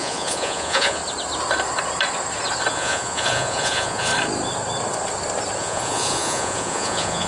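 Steady high insect trilling in the background, with a few light metallic clicks as a steel elbow fitting is handled and screwed by hand onto a pipe held in a pipe threader's chuck. The sharpest click comes about two seconds in.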